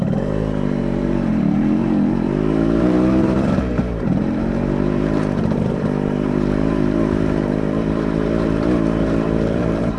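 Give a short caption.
Motorcycle engine running on a rough dirt trail.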